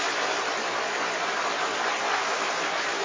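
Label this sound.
stream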